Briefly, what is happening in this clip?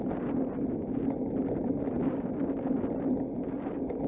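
Steady wind and road rumble picked up while riding a bicycle.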